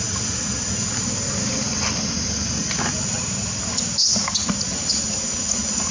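Steady high-pitched insect chorus, with a few short rustles and crackles of dry leaves under a monkey moving and dragging its baby; the loudest is about four seconds in.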